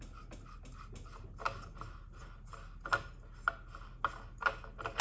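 Plastic impeller of a Waterway SMF pool pump being spun off its threaded motor shaft by hand while a wrench holds the shaft: a run of light mechanical clicks, about three or four a second, with louder sharp ticks in the second half, the loudest near the end.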